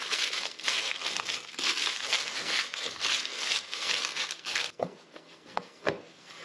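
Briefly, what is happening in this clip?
Baking paper crinkling and rustling as it is folded and pressed into a pie tin.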